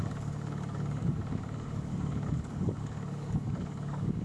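Low, steady hum of a boat motor, with wind buffeting the microphone in gusts.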